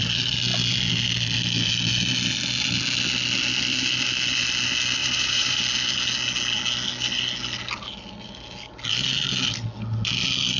Sound effects > Objects / House appliances
Electrical arcs, sparks and zaps.